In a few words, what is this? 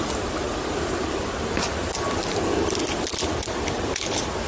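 fishing reel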